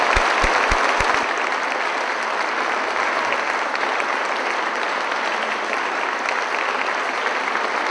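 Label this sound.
applause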